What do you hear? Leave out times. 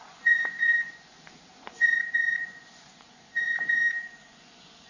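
Beeper collar on a pointing dog giving its point signal.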